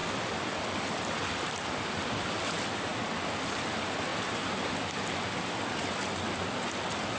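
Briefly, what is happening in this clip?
Shallow rocky river flowing over and around stones: a steady rushing of water.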